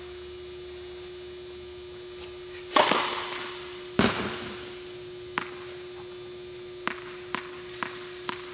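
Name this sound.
tennis serve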